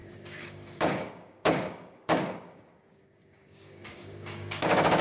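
A pistol firing three single shots a little over half a second apart, then, near the end, a rapid automatic burst.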